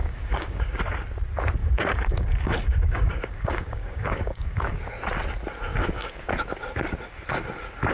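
Footsteps on dry, rocky desert ground: an irregular run of short scuffing steps, with a low rumble underneath.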